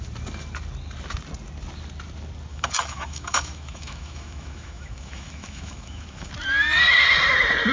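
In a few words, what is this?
horse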